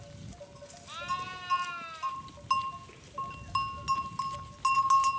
Rebanho de ovelhas, Coleja, Portugal. Mapa Sonoro do rio Douro. Sheeps herd in Coleja, Portugal. Douro River Sound Map
Portugal